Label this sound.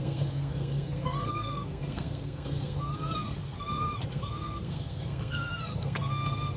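monkey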